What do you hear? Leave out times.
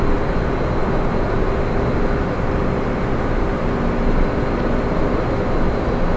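Steady low rumble of outdoor background noise, with a faint constant hum under it.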